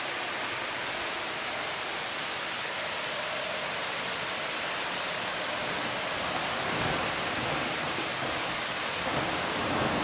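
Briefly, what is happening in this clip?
Heavy rain falling steadily on a conifer forest in a thunderstorm.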